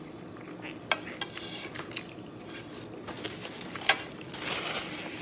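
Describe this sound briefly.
Close-up eating of a burrito.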